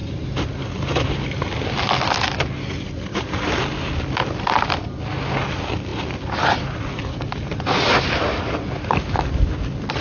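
Hands scooping dry, powdery red dirt and letting it pour back onto the pile in a tub, gritty crunching and hissing with each handful, in several separate bursts.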